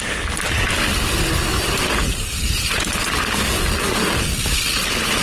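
Canyon Spectral full-suspension mountain bike rolling fast down a gravel trail: tyres crunching over loose stones, with scattered clicks and rattles from the bike, under heavy wind rumble on the microphone.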